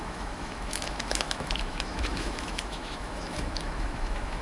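Plastic icing piping bags crinkling and rustling in gloved hands, with a quick cluster of crinkles and small clicks about a second in, then scattered fainter ticks.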